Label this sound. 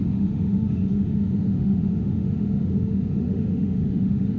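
machinery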